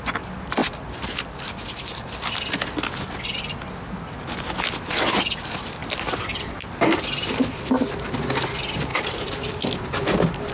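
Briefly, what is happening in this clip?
Plastic shrink wrap and cardboard packing being cut, torn off and crinkled from flat-pack wooden crate panels, in scattered bursts of rustling with light knocks as the panels are handled.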